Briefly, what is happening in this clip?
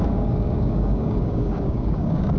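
Car engine running at low speed with the tyres rolling and rumbling over a rough dirt track, heard from inside the cabin, with a few sharp clicks along the way.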